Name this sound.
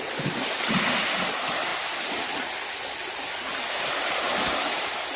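waves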